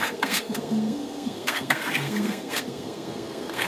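Shovel scraping along the ground, scooping up goat droppings in repeated short strokes.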